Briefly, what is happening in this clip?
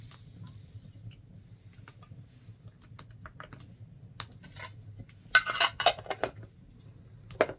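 Metal clanking and scraping as the cast-iron lid rings of a wood cookstove are lifted off and a metal mess tin of rice is set on a trivet over the fire.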